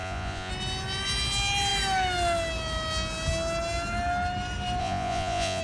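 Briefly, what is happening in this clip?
Multiplex FunJet RC plane's electric motor and propeller whining as it flies past, the pitch slowly sliding down and up again a few times.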